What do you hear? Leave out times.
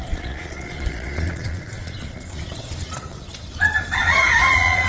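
A rooster crowing: a faint crow early on.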